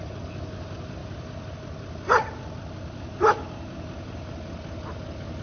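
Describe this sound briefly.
A dog barks several times.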